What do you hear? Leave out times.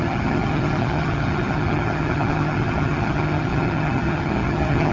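A 2006 John Deere 310SG backhoe loader's diesel engine runs steadily while the backhoe arm is worked.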